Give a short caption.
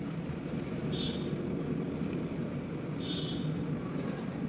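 Car driving along a road, heard from inside the cabin: steady engine and tyre noise.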